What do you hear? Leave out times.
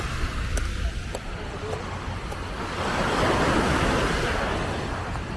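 Sea waves on a beach.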